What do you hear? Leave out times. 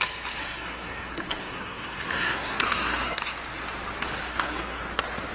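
Ice hockey play: skate blades scraping on the ice.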